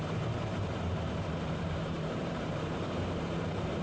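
Steady cockpit noise of a Citation business jet on approach: airflow and a low engine hum while the landing gear extends.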